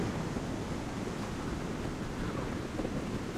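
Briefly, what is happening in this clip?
Surf on a beach: a steady rushing roar of waves, heaviest in the low end, with some wind.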